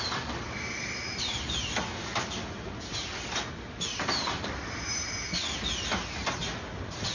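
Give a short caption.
3D EPS panel wire-mesh welding machine running: dense repeated clicks and clanks from its pneumatic welding heads and wire feed, with a low hum.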